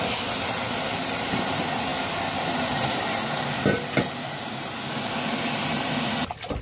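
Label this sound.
running tap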